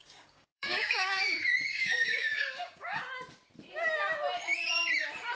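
Excited, high-pitched voices of a woman and a toddler, with no clear words, in two long stretches starting about half a second in after a brief dropout.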